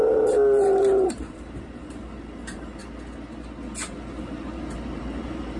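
Young Siberian Husky howling: one long note that slides slowly down in pitch and stops about a second in. A few faint clicks follow.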